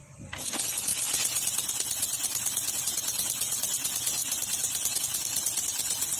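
Honda Shine single-cylinder engine turning over with the valve cover off. The exposed camshaft, rocker arms and timing chain make a steady rapid mechanical ticking with a strong hiss, starting about half a second in.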